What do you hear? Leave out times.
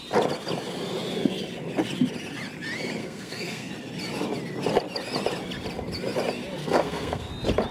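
Electric motors of R/C monster trucks of the Tamiya Clod Buster kind racing: a high whine that rises and falls as the trucks speed up and slow. Short knocks and clatter come from the trucks bouncing over the ramps.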